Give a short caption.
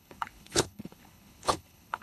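Fingers pressing and poking into glossy slime, giving short, sharp wet clicks and pops about a dozen times at irregular intervals.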